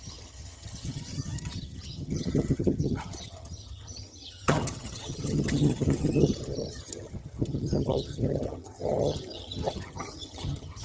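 Two Gaddi dogs play-fighting, with rough growling in irregular bursts throughout and a sharp click about four and a half seconds in.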